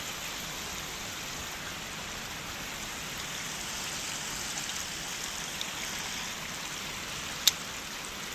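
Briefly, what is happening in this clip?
Shallow river water running steadily over rocks in a riffle, an even rushing hiss.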